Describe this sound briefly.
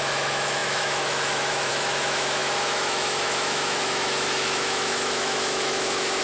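John Deere 7700 tractor's six-cylinder diesel engine running under load as it drags a weight-transfer pulling sled: loud and steady.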